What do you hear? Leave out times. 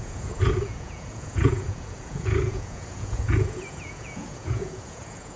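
Male lion roaring.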